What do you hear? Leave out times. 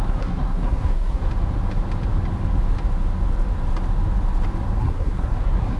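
BMW 530d (E39) straight-six turbodiesel and road rumble heard from inside the cabin while driving.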